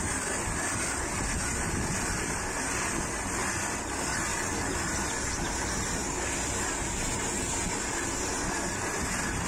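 Wind buffeting the microphone: a steady, uneven rumble with a constant high hiss over it.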